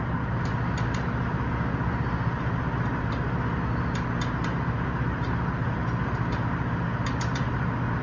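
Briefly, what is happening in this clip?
Steady loud drone of machinery in a grain elevator's unloading shed, with a constant low hum. Scattered light clicks and clanks come through as a hopper-bottom trailer's gate is worked open by hand.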